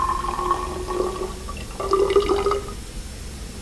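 Water pouring from a flask into a glass graduated cylinder in two short spells: the first lasts about a second and a half, the second starts about two seconds in and stops about a second later.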